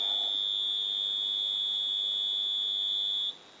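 Churchill distributor timing fixture's test buzzer sounding one steady high-pitched tone, which cuts off about three and a half seconds in. The buzzer signals the contact breaker points changing state as the Lucas distributor cam is turned against the degree scale.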